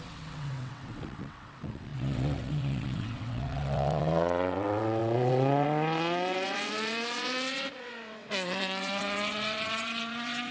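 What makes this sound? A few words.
sports car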